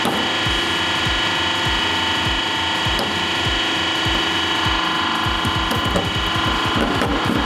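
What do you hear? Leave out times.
Hydraulic press crushing a brass padlock.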